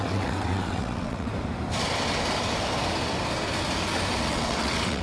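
Steady engine hum in the background. A loud hiss starts suddenly about one and a half seconds in and cuts off about three seconds later.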